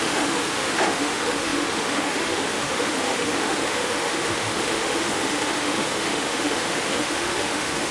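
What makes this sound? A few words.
lock water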